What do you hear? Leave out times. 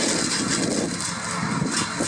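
A New Holland 8360 tractor's six-cylinder diesel running steadily under load, driving a boom-mounted flail hedge cutter that crackles and clatters as it chops through hedge branches.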